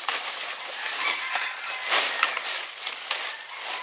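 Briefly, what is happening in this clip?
Fresh fan-palm fronds rustling and slapping as they are carried, dropped and sorted into piles, with short knocks of bamboo poles.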